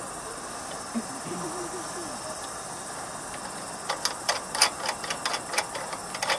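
Fuel filler cap being unscrewed by hand from the tank of a Coleman NorthStar dual-fuel pressure lantern: a quiet stretch of handling, then a string of irregular light clicks from about three and a half seconds in.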